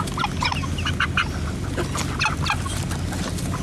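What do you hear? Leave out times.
A flock of geese flying over, honking.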